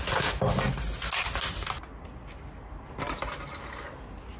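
Cardboard takeout box and its paper and foil lining being handled: crinkling and sharp clicks as the lid is opened. After about two seconds it goes fairly quiet, with one brief faint rustle.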